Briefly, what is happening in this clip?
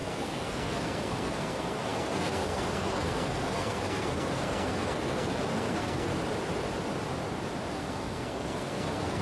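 Sea waves breaking and washing up over a beach of rounded stones.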